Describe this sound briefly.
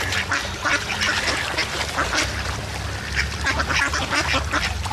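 Ducks quacking: many short, raspy calls in irregular runs, with a few brief pauses.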